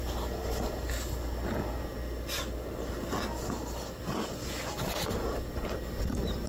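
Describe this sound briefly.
Australian Labradoodle puppy chewing and biting a rubber ball toy with rope tugs: faint, irregular gnawing clicks and crunches.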